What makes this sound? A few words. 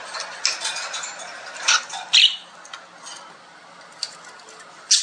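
bird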